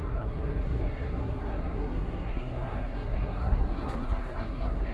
Zhongshan Park Station, Shanghai - walking into Station
From the mall to the subway station, Train stops, Voice message broadcasting station, Trains traveling through, Binaural recording, Zoom H6+ Soundman OKM II
Putuo, Shanghai, China, 23 November 2013